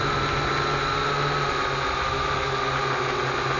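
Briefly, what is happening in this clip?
Multirotor drone's motors and propellers whining steadily while it hovers and turns, the pitch wavering slightly as the motor speeds adjust. Air buffeting the on-board microphone adds a low rumble.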